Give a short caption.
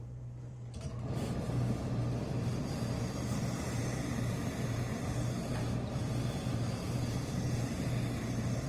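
Industrial hose-fed steam iron pressing wool suit trousers.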